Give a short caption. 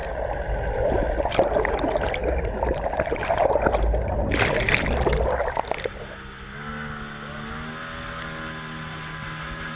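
Underwater sound through a submerged action camera.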